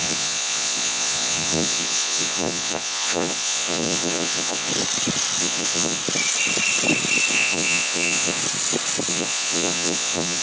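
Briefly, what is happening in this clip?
Irregular clicking and rattling from the wheels and rods of a handmade miniature 4-6-2 steam locomotive model as its running gear turns, over a steady high hiss.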